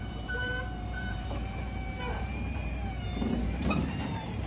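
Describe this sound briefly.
A motor vehicle running with a steady low rumble.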